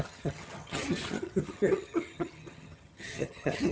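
An elderly man laughing in short chuckling bursts, with breathy exhales between them.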